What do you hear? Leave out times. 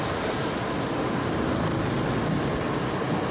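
Steady road noise from a motorbike riding through city street traffic: its engine and the rush of wind blend with other motorbikes passing close by.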